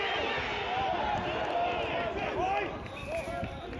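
Several voices shouting and calling at once, with no clear words, from players and touchline spectators during a rugby passage of play.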